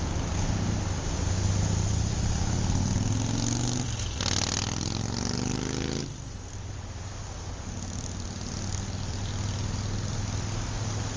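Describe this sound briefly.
City street traffic: a continuous wash of vehicle engines and road noise.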